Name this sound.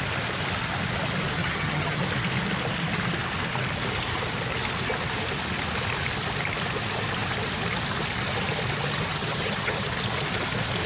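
waterfall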